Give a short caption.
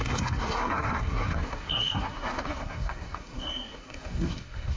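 Mountain bike descending a dirt trail at race speed, heard from a rider-mounted camera: wind buffeting the microphone over the rattle and rumble of tyres and bike on rough ground.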